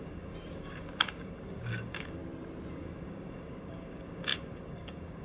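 MoYu RS3M 3x3 speedcube being turned by hand: a few sharp plastic clicks as its layers turn and snap into place, the loudest about a second in and again near the end.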